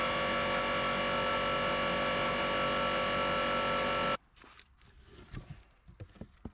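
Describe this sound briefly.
Electric-motor-driven hydraulic pump of a homemade log splitter running with a steady whine.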